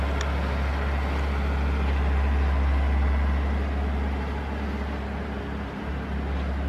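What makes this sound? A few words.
car engine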